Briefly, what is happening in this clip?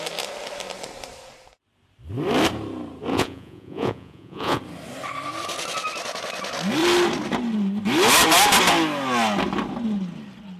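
Modified performance car engines accelerating hard one after another, revving up and dropping back through gear changes.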